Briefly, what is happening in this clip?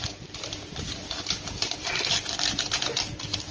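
Irregular clicking and rustling of homemade fishing bait being worked by hand, with more hardener going into a mix that is too soft.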